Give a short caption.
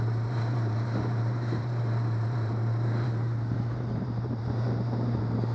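Yamaha 70 hp four-stroke outboard running steadily at speed, a constant low hum under the rush of wind and water spray past the boat.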